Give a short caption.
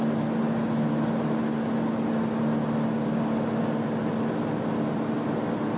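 Light single-engine aircraft's engine and propeller running steadily in level flight, heard inside the cabin: a loud, even drone with a few constant pitches over a rush of air.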